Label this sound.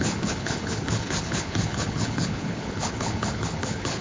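pencil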